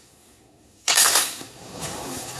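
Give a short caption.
Irregular rustles, scrapes and knocks of a person shifting on a chair and handling things beside her.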